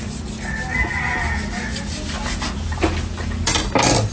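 A kitchen knife scraping and slicing through the skin of a whole tra catfish in a steel bowl, in soft repeated strokes. Near the end there are a few louder knocks as the knife is set down on the wooden table and the fish is handled.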